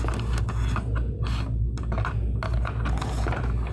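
Cat5 cable being pushed by hand through a plastic electrical box into the wall cavity: irregular light clicks and rustling as the cable rubs against the box and drywall edges.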